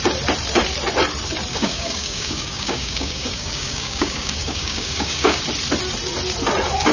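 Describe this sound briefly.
Onion, green chillies, garlic, ginger and whole spices sautéing in oil in a stainless steel pan: a steady sizzle, with irregular clicks and scrapes of a metal spatula against the pan as they are stirred.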